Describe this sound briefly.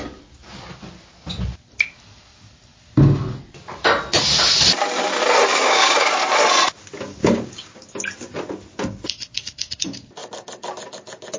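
Water running from a tap into a sink in spells, mixed with wet scraping of a knife blade and a whetstone being handled.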